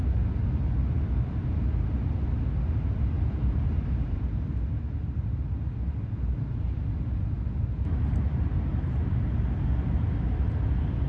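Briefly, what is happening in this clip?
Steady low rumble and hiss of a Shinkansen bullet train running at speed, heard from inside the passenger cabin.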